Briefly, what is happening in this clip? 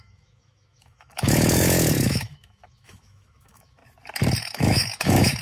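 TL43 two-stroke brush-cutter engine, just assembled, on a test start: it fires in several short bursts that die away.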